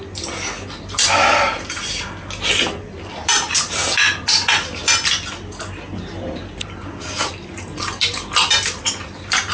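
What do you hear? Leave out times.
Close-up eating sounds: plastic spoons clicking against dishes, slurping of miswa noodle soup and wet chewing, as many short irregular clicks and smacks.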